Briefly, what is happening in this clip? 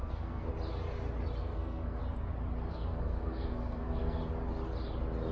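Low, steady rumble of a jet airliner flying high overhead.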